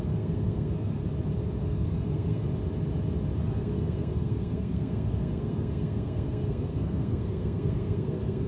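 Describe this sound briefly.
Steady cabin noise of an Embraer 175 in flight shortly after take-off, heard inside the cabin at a window seat beside the wing: the low, even drone of its GE CF34-8E turbofan engines and the rushing airflow, with a faint steady tone above it.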